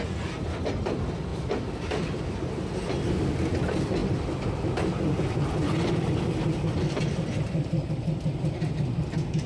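Railway wagons rolling during shunting: a steady low rumble with irregular sharp clicks and knocks from the wheels over the rail joints, swelling a little past the middle.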